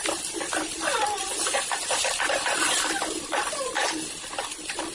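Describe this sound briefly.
A steel spoon stirring peas and onions in an aluminium kadhai, with frequent sharp clinks and squeaky scrapes of metal on metal over a steady sizzle of frying.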